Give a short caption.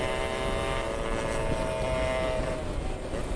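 Yamaha RX-King's two-stroke single engine running at road speed under the rider, its pitch rising with throttle and dropping several times as the throttle is eased or gears are changed. Wind rushes over the microphone throughout.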